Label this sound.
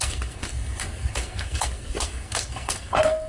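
machete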